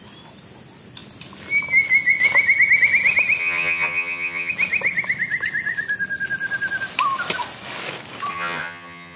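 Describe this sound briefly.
Hand-held deer caller blown to imitate a muntjac (kijang).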